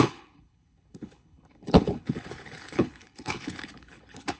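Cardboard box and packaging being handled: rustling and crinkling with a string of knocks and thunks, the loudest about two seconds in.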